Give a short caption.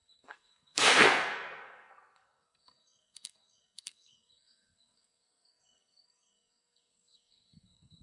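A single shot from an 1861 Remington-Elliot Old Model Army percussion revolver.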